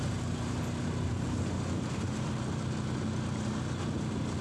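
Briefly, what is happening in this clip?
ATV engine running while riding, its pitch rising and falling with the throttle.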